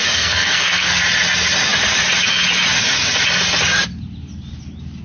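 Steady high hiss of a pressurized spray blasting mud and grime off brake parts, cutting off suddenly about four seconds in.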